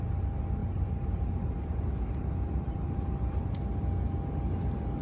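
A boat's engine running steadily: a low drone with a thin, steady whine above it.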